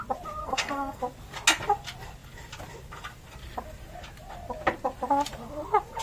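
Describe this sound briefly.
A game rooster clucking softly in short runs, with scattered sharp clicks through the clucks.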